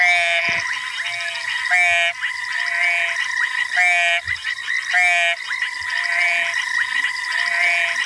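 Recorded ornate frog call played through a phone speaker: four loud calls at intervals of about one to two seconds, with shorter, fainter notes in between, over a steady background drone.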